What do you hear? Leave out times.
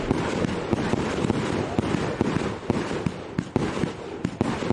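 Fisherman Fireworks "White Noise" aerial fireworks firing shot after shot. A loud bang opens.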